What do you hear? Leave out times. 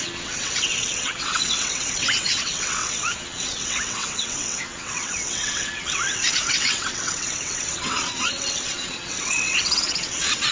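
Birds chirping and calling in short, scattered phrases over a steady high-pitched insect drone.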